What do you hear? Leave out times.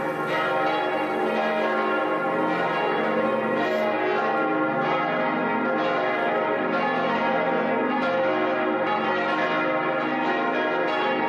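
Several church bells ringing together in a full peal, their strikes overlapping into a dense, steady wash of ringing tones with no break.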